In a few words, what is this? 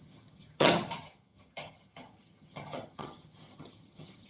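hand tools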